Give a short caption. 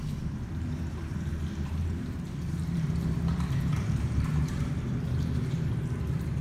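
Tap water running into a ceramic washbasin while hands are rubbed and rinsed under the stream, over a steady low hum.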